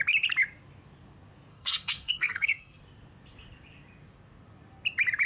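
White-eared bulbul singing three short, quick phrases of warbled notes: one at the start, one about two seconds in, and one about five seconds in, with a faint call between them.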